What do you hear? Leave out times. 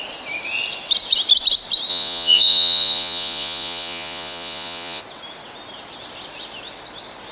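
Several woodland songbirds singing and chirping at once, with varied high trills and short phrases, loudest in a few bursts.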